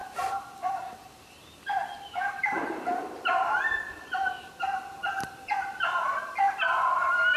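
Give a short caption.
A pack of rabbit hounds baying on a rabbit's trail.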